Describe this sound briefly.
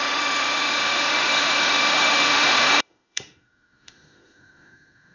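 Electric drill spinning a paddle mixer through blue epoxy resin.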